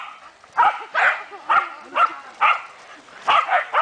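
Shetland sheepdogs barking in quick repeated barks, about two a second, with a brief pause around three seconds in.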